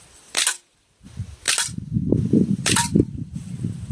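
FNX-45 gas-blowback airsoft pistol firing four shots, about one a second. Each is a sharp double crack, the shot with the slide cycling.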